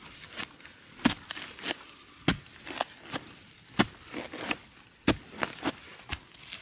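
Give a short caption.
Digging out a bamboo shoot with a long-handled spade: irregular scrapes and knocks of the blade in soil and crackling of dry bamboo leaves.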